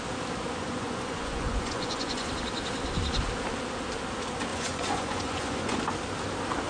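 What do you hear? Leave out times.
Honeybees buzzing steadily in a crowd around an opened hive, with a few faint clicks.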